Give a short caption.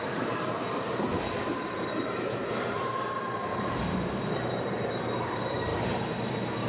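Steady arena noise of an ice hockey game: skates scraping and carving on the ice, with brief squeals and echoing crowd sound.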